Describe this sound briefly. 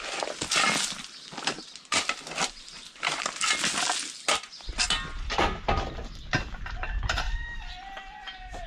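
Long-handled picks digging into stony ground: the metal heads strike and scrape rock and gravel in quick, irregular clinks and crunches.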